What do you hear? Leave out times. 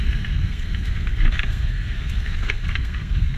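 E-mountain bike ridden down a forest singletrail: steady wind rumble on the microphone over the crackle of tyres on dirt and stones.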